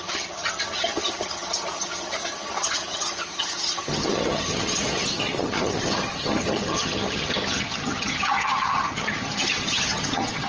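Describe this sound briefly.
Kitchen tap running into a stainless steel sink as things are washed under it, with scattered clinks and knocks of dishes.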